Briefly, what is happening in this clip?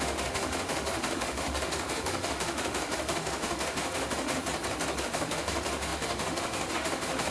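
CNY E900 computerized embroidery machine stitching at speed, a rapid, even run of needle strokes as the hoop moves the fabric. It is a test run after repair, with its power supply, rotary hook and bobbin case replaced, and it keeps going smoothly without a stop.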